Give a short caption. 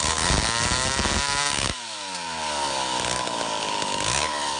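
Stihl two-stroke chainsaw cutting through a eucalyptus log.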